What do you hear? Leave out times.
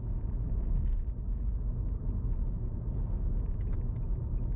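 Steady road noise inside a moving car's cabin: a low rumble of engine and tyres on the road while driving at city speed.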